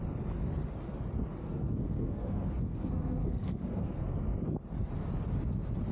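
Wind buffeting the microphone aboard a moving boat, a steady low rumble, with faint voices about halfway through.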